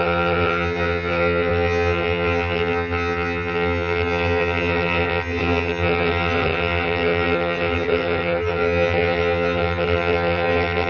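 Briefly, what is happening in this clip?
Honda CBR1000RR's inline-four engine running hard near 12,000 rpm.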